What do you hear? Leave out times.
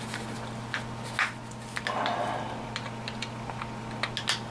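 A small pointed hand tool picking and prying at a small metal part of a 12 V compressor's piston: scattered light clicks.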